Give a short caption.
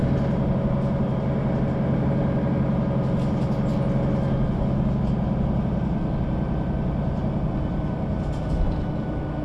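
Mercedes-Benz O 530 G Citaro articulated bus's engine running at a steady pitch, heard from aboard the bus, with a few brief knocks or rattles.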